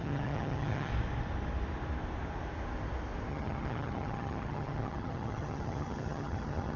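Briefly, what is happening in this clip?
Jet engine noise from a Boeing 737-900ER's twin CFM56-7B turbofans at takeoff thrust as the airliner lifts off and climbs away.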